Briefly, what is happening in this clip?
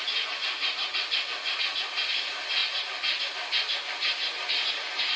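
Z-scale (1:220) model freight train headed by two miniature steam locomotives running over the track.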